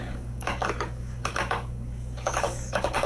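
Typing on a computer keyboard: short runs of quiet key clicks, in two groups with a brief pause between.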